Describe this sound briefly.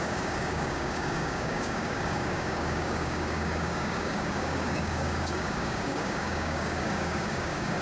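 Cabin noise of a KAMAZ-6282 electric bus under way: steady tyre and road noise over a low electric hum.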